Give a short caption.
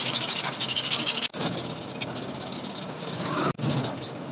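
Steel knife blade forged from an old file being hand-finished.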